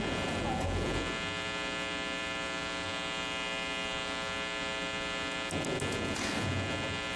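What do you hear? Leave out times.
Steady low electrical mains hum from an open microphone feed.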